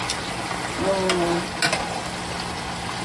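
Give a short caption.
Chicken pieces sizzling in a pan as the soy-and-vinegar adobo sauce cooks down, with metal tongs clicking against the pan a few times as the chicken is turned.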